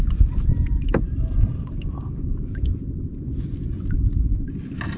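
A wet fishing net being hauled hand over hand into a wooden outrigger boat, with scattered drips, small splashes and light knocks against the hull. A steady low rumble runs underneath.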